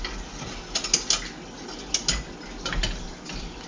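Scattered light clicks and knocks of a nonstick wok being handled and tilted on an electric coil burner to swirl the heating oil.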